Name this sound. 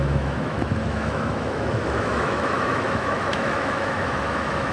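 diesel train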